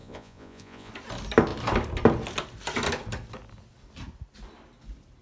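Scattered knocks and rustling from a handheld phone being carried and jostled, with a cluster of louder knocks about one and a half to three seconds in.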